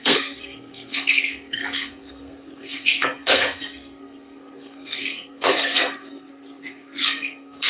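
Long metal spatula scraping and clinking against a steel kadhai as fried peanuts are scooped out of the oil, in about eight irregular strokes. A steady low hum runs underneath.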